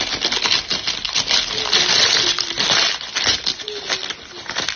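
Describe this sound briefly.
Miniature dachshund ripping and chewing a crinkly wrapper.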